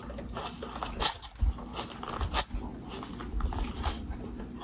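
Biting into and chewing corn on the cob: a series of crunchy bites with chewing in between, the loudest bite a little past a second in.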